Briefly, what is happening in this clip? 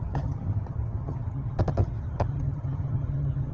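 Light, irregular footsteps on gravel with a low wind rumble on the microphone.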